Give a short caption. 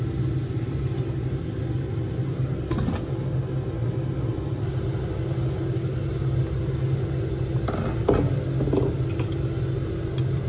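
A steady low mechanical hum, with scattered light clinks of a spoon and cookware against a steel pot and glass lid.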